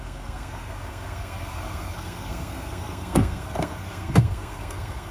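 Doors of a 2024 GMC Sierra 3500 pickup cab: two sharp clunks about a second apart, the second one loudest, with a smaller click between them, as the doors are shut and opened. A steady low rumble runs underneath.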